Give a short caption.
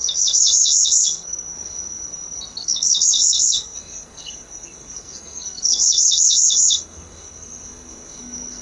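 Grey-breasted prinia (Prinia hodgsonii) singing.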